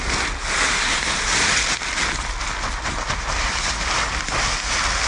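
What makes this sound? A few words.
tarp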